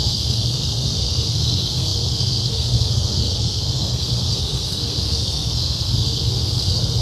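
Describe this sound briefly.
Steady evening chorus of insects, a continuous high even drone, over a low steady rumble.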